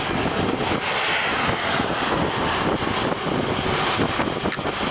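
Freightliner Century Class semi truck under way, heard from inside the cab: a steady rush of engine, road and wind noise with an uneven, buffeting low end.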